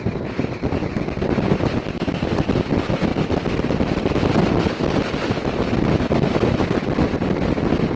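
Wind rushing and buffeting over the microphone of a camera mounted on a sport motorcycle at road speed, with the bike's engine running underneath.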